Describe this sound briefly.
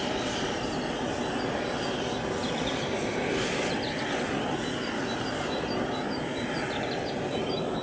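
A few sharp clicks and knocks of handling.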